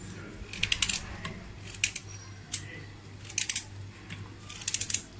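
Knife slicing through a raw carrot held in the hand, cutting it into rounds: four crisp crunching cuts, a second or so apart.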